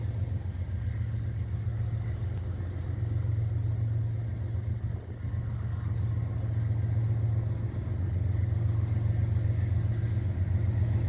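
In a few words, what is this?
diesel locomotive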